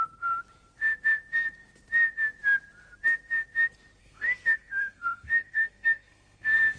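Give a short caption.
A person whistling a short tune in quick, clipped notes, mostly repeating one high note with a few lower ones.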